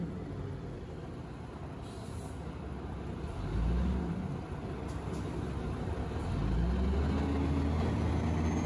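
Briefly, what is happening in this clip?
Diesel engine of a large Wagner log stacker carrying a bundle of logs.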